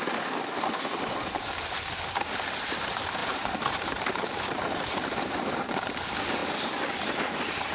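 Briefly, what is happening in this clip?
Snowboard edges and base scraping and hissing over hard-packed snow while riding downhill, a steady crackling rush with wind on the microphone.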